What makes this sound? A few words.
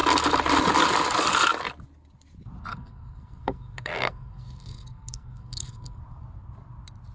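pistol magazine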